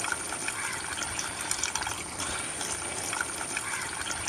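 Coconut milk pouring from a steel bowl into a large pot of thick beef masala, a steady liquid pour with a few faint ticks.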